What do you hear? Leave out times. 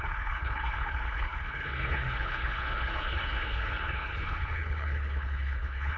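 Motorcycle engine running on the move over a steady low rumble.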